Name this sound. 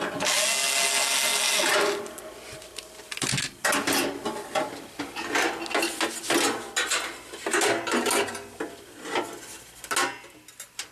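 screwdriver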